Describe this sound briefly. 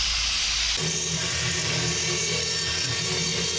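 Electric angle grinder with an abrasive disc grinding slots into a steel motorcycle rear sprocket.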